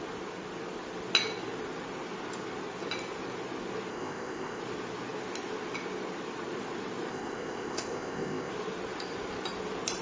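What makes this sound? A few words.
spoon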